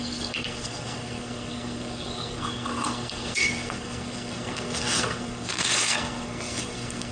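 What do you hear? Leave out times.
Carving knife slicing chips off a small block of wood.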